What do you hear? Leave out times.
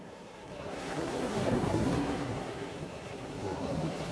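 Ocean surf.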